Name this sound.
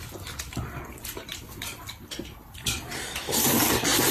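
noodle slurping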